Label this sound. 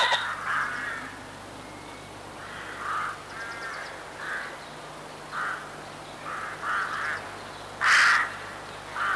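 bird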